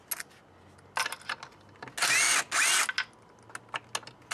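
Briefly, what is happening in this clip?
Bolts on a BMW K75 motorcycle's clutch being undone with a socket on an extension.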